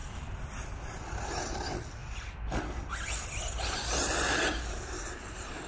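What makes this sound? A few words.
RC car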